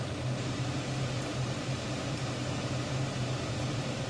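Steady low mechanical hum of a fan or kitchen appliance running, with a few faint light clicks.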